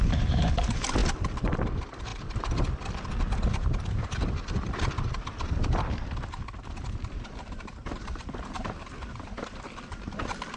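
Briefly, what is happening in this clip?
KingSong S22 electric unicycle ridden down a rough dirt trail: wind buffeting the microphone over the tyre's rolling rumble, with a dense run of clicks and knocks as the wheel and its suspension take the bumps.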